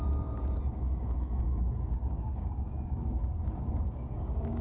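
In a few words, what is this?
car engine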